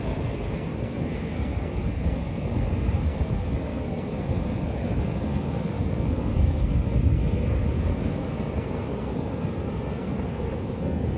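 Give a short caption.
Water rushing steadily over a low weir, a constant loud noise with gusty rumbles low down.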